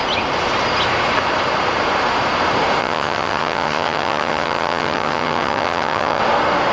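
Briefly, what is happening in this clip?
Steady rushing road and wind noise of a slow-moving vehicle.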